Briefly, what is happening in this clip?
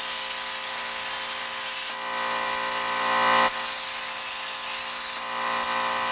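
CNC plasma cutter cutting steel plate: a steady hiss of the plasma arc over the machine's whine.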